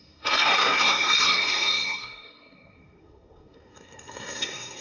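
A metal object clangs against steel, ringing with several clear tones that die away over about two seconds. A softer metallic rattle or scrape follows near the end.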